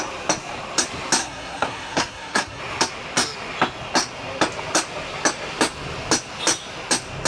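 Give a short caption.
Aluminium cylinder block of a Bajaj motorcycle engine being tapped down over its studs onto the crankcase with a handheld rod, seating it on its gasket.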